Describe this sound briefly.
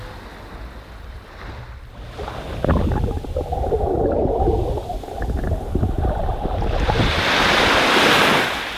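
Small waves breaking and washing up over sand at the water's edge, swelling and fading in about four surges.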